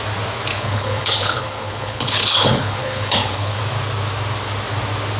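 Metal ladle clinking and scraping against a metal wok as cooked taro and leaves are scooped out for serving: a few sharp clinks and one longer scrape about halfway through, over a low steady hum.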